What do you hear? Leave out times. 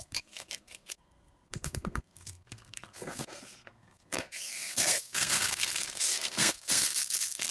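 Kitchen handling sounds while packing a lunch: clicks and knocks of a plastic lunchbox and its lid.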